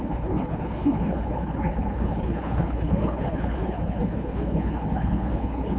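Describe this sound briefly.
Fire apparatus diesel engine running steadily, a constant low rumble with a hum, and voices faintly mixed in.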